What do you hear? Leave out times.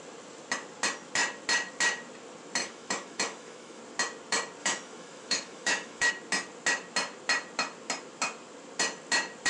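Hand hammer striking a red-hot steel bar on an anvil, drawing it out by hand.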